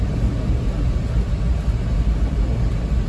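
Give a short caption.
Steady low rumble of an Acela Express trainset running at speed, heard from inside the passenger car.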